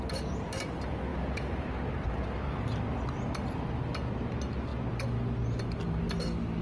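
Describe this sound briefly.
Metal spoon and fork clinking and scraping against a ceramic plate in scattered, irregular clicks.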